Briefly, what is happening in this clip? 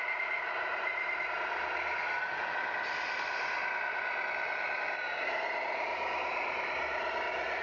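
Tamiya Scania R470 RC model truck's onboard sound unit playing a truck diesel engine sound through a small speaker as the model drives.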